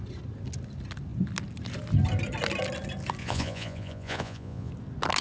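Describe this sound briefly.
Bicycle tyre rolling over small brittle objects on asphalt and crushing them: about five crunching, crackling bursts.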